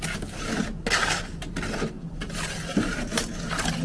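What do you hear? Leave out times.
Steady, irregular scraping and clicking from hands working with tools or materials.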